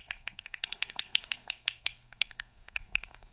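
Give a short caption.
Close-miked kissing and lip sounds: wet smooches and lip smacks as sharp separate clicks.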